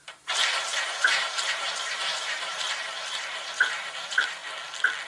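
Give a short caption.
A roulette ball launched round the ball track of a spinning roulette wheel, rolling with a steady whirring hiss that slowly fades as it loses speed. Sharp ticks come through the whirr, further apart as the ball slows.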